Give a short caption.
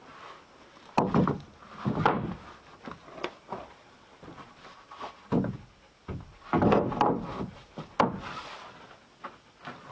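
Wooden deck boards being set down and shifted into place on porch floor joists: irregular wooden knocks and clatters, with scraping as boards slide against one another.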